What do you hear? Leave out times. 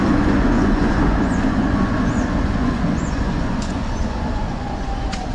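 City road traffic heard from a park: a steady rumble of passing vehicles.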